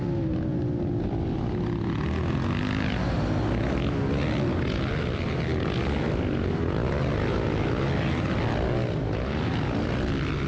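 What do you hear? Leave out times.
Onboard sound of a pit bike engine racing around a dirt track, its pitch rising and falling over and over as the throttle is opened and closed through the corners and jumps, with other pit bikes running close by.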